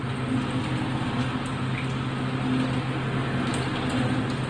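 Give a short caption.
Kitchen tap running steadily into a steel sink while raw squid are rinsed and cleaned by hand, over a steady low hum.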